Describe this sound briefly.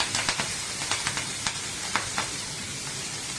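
Chopped green chillies dropped into hot oil in a kadai, setting off a sizzle that starts suddenly and keeps going as they are stirred with a wooden spatula. Scrapes and ticks of the spatula on the pan come through the sizzle.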